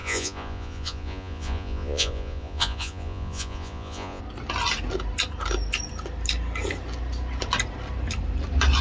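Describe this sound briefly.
Close-miked eating: a metal spoon clicking and scraping against a ceramic bowl of soup many times at irregular intervals, with chewing, over a low steady hum.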